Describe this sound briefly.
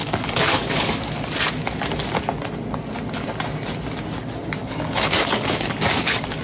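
Newspaper and plastic-bag packing being handled, rustling and crinkling in short irregular bursts.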